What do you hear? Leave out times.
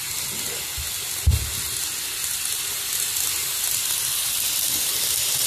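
N-gauge model train (651 series coupled to an E353) running along sectional track, a steady high hiss of wheels and motor.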